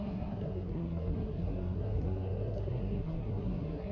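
Scania K230UB single-deck bus's Euro V five-cylinder diesel engine running steadily under way, heard from inside the passenger cabin: a low drone with road noise, and a faint higher whine over it.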